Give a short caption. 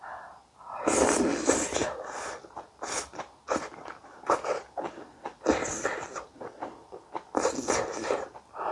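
Close-miked eating sounds from a bite of soft potato and tomato gratin: chewing and small wet mouth clicks.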